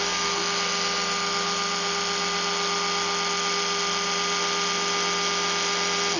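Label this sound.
electric toothbrush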